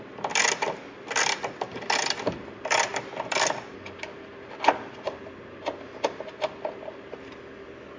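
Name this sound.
ratchet wrench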